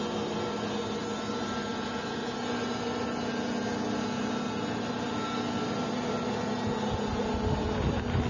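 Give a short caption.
Logosol B751 Pro band sawmill running steadily, its blade cutting lengthwise through a large spruce log.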